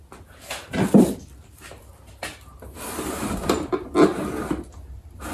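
Workbench handling noises: a hammer, brass drift punch and piston being picked up, moved and set down on a wooden bench, with a solid knock about half a second in. Later, rubbing and rustling as the piston is worked in a shop cloth.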